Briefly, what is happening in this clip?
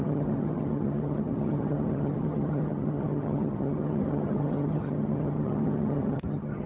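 Steady airliner cabin noise in flight: the low drone of the engines and rushing airflow heard from inside the cabin.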